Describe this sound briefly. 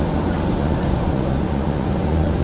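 City bus driving, its engine hum and road noise heard from inside the passenger cabin as a steady drone.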